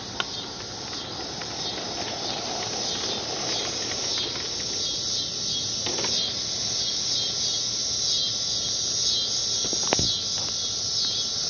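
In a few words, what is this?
steam locomotive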